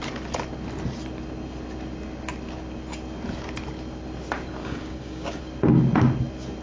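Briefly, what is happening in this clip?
Hands handling a camera lens and its plastic caps, a scattering of sharp clicks and taps.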